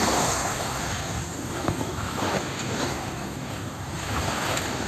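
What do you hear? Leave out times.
Small sea waves washing up over wet sand at the shoreline: a steady hiss of surf that swells and fades gently.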